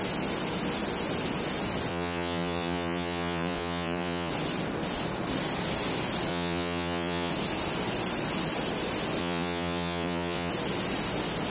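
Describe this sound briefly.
Airbrush spraying paint with a steady, high hiss of compressed air.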